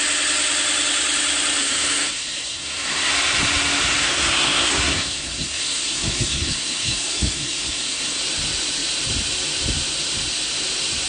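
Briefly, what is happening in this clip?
Metal-cutting bandsaw running and cutting through a 1/8-inch plate of 80CrV2 steel, a steady high-pitched whine with brief breaks between cuts.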